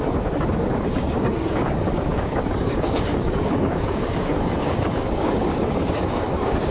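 Mumbai suburban local train running at speed, heard from on board as a steady loud rush of wind blowing on the microphone over the train's running rumble.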